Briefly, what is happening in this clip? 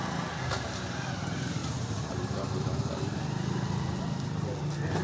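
Steady low hum of background street noise, like a running vehicle engine.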